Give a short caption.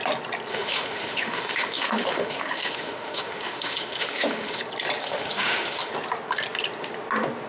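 Chicken stock poured from a carton into a pot of tomato-sauce stew, splashing and trickling into the liquid.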